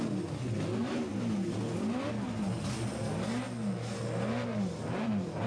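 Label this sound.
motorcycle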